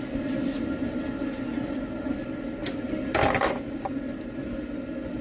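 A steady low machine hum, with one brief clatter about three seconds in.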